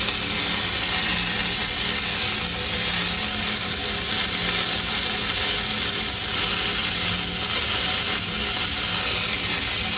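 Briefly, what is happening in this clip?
Stick (shielded metal arc) welding arc on a steel pipe.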